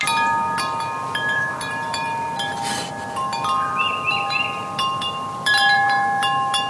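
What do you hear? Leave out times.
Large wind chime with long metal tubes, struck at irregular moments by its wooden centre striker.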